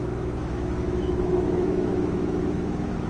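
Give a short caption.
Small two-bladed tour helicopter flying overhead: its engine and rotor make a steady drone.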